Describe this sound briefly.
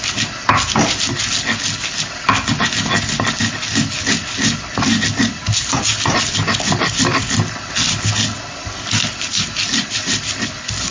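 Sambal ingredients (pineapple, shallots, chilies, salt, shrimp paste) being crushed and ground with a pestle in a mortar: continuous rhythmic rubbing and scraping, with a few sharper knocks.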